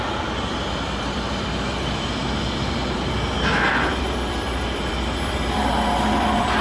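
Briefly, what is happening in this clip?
Steady machine noise from electrical cabinet equipment in a workshop.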